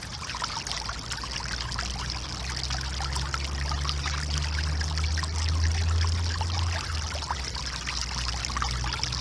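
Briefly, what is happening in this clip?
Steady running-water sound like a trickling stream, an even crackling rush with faint low tones underneath.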